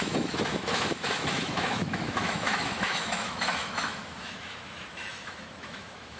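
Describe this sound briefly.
A freight train of tank cars and covered hoppers rolls past with a steady rumble and hiss, and its wheels click over the rail joints.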